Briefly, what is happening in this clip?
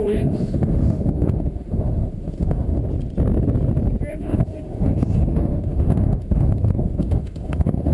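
Strong wind buffeting the microphone: a loud low rumble that swells and drops in gusts, with footsteps in snow underneath.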